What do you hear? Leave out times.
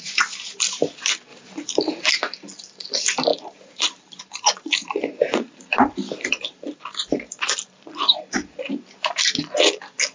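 Close-miked eating: wet chewing, biting and lip-smacking on saucy sweet and sour chicken leg and rice, in an irregular string of sharp smacks.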